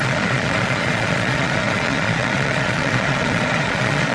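Kitchen range hood extractor fan running, a steady even rush of air with a low hum underneath.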